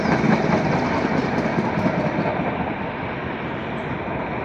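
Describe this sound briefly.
Passenger coaches of a diesel-hauled train rolling past close by, their wheels rumbling and clicking over the rail joints, with the EMD G22CU locomotive's engine moving on ahead.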